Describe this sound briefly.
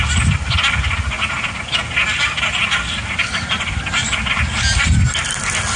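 A flock of crows perched in bare treetops, calling faintly in many short, overlapping calls.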